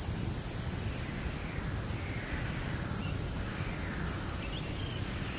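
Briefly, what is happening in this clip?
Steady, high-pitched chorus of crickets and cicadas.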